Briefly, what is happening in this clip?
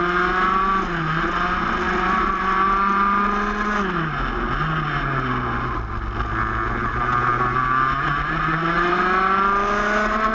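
Two-stroke racing kart engine heard from on board at racing speed.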